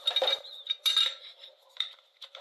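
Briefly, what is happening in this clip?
Clicks, rattles and knocks of an angle grinder and its cord, guard and parts being handled on a metal tabletop, with a few louder clunks as tools are set down.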